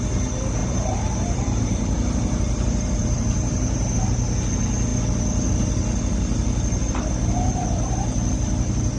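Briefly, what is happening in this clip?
Steady, loud drone of a purse seiner's engine and deck machinery, with a thin high whine held throughout and short squeals now and then.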